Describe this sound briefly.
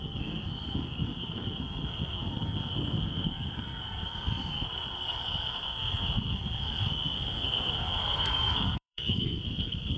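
A chorus of spring peepers, a continuous high peeping, over a low rumble of wind on the microphone.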